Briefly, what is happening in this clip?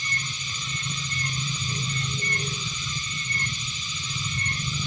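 Steady chorus of frogs and insects.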